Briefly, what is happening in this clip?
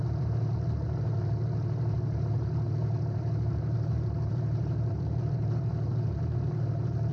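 A 24-valve 5.9 Cummins diesel runs with its valve cover off on its first fire with new FLUX injectors.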